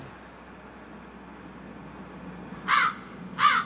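A crow cawing twice, about three seconds in and again just over half a second later, over a faint steady background hush.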